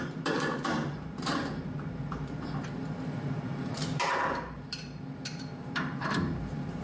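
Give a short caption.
Scattered sharp metallic clinks and knocks of aluminium blocks being seated and clamped in a steel machine vise, over a steady background hum.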